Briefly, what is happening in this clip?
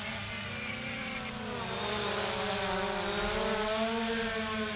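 3DR Solo quadcopter's propellers buzzing in flight, the pitch wavering up and down as the motors speed up and slow to steer.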